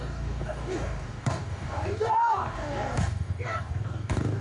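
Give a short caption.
A volleyball being struck by players' hands and forearms during a rally: three sharp hits.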